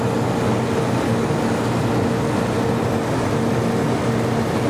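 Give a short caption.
Loud, steady machinery hum: a constant low drone with a steady higher tone over a rushing noise, with no change in pitch or level.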